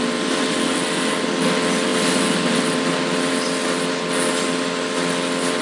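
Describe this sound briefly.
Hot-air SMD rework gun blowing steadily, a constant hiss with a fan hum, heating a mobile phone's charging jack to desolder it from the circuit board.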